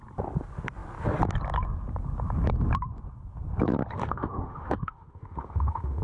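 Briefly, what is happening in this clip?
Muffled underwater sound through an action camera's waterproof housing: gurgling and rushing river current with irregular knocks and scrapes as gloved hands handle gear near the camera.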